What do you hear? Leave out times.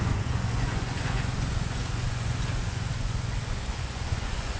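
Motorcycle engine running steadily under way.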